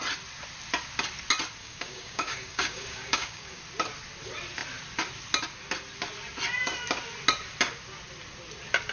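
Minced garlic sizzling in hot oil in a metal wok, with a spatula scraping and clacking against the pan in irregular strokes as it is stirred to keep the garlic from burning.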